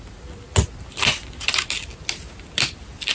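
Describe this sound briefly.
Weeding pin picking and peeling small cut pieces of holographic vinyl off the backing sheet: faint, irregular ticks and crackles.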